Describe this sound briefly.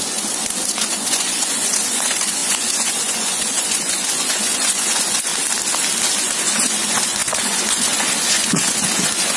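Chicken, vegetables and cooked white rice frying in a hot wok, a steady sizzle while the rice is turned over with a wooden spatula, with scattered light taps and scrapes of the spatula against the pan. The sizzle grows a little louder over time.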